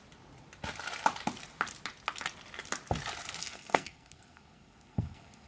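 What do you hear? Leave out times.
A foil wrapper crinkling and crackling under sneaker soles as the feet shift on it.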